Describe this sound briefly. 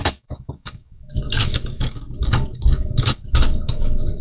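Plastic parts of a light-up toy dinosaur clicking and rubbing as its round base housing is twisted and pried apart by hand.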